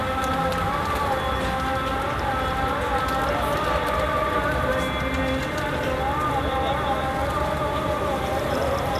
Pigeons and Adhan near Mosque
pigeons and Adhan in front of a Mosque in Istanbul